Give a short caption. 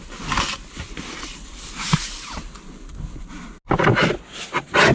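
Small shovel digging and scooping snow: a run of irregular crunching scrapes.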